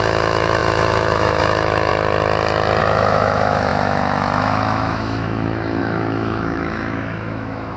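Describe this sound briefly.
Homemade paramotor's single-cylinder four-stroke engine, fitted with a chambered aluminium muffler, passing by in flight.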